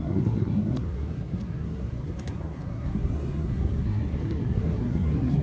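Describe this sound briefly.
Steady low rumble of a car driving, heard from inside the cabin.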